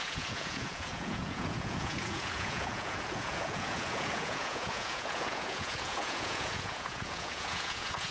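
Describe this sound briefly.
Wind rushing over a microphone held outside a slowly moving vehicle.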